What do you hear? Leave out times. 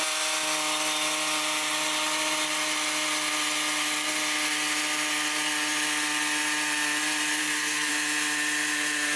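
Woodland Mills HM122 portable bandsaw mill running.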